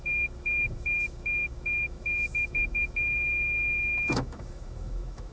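Lexus parking-assist (clearance sonar) warning beeping: a single high tone repeating a little under three times a second, quickening about two and a half seconds in, then turning into one continuous tone for about a second before it stops. The quickening beeps and the steady tone signal an obstacle getting ever closer to the bumper sensors.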